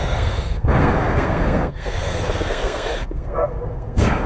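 A person's heavy breathing close to the microphone: long, noisy breaths, over a steady low rumble.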